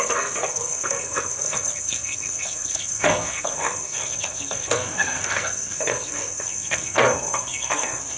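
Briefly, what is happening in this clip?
Village chickens clucking and calling with many short quick notes, over a steady high-pitched hiss. A few sharp clicks cut through.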